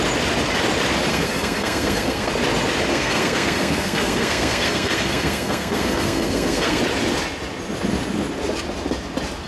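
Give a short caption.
Swiss double-deck IC2000 passenger train rolling over the points, a steady rumble of wheels with some clatter.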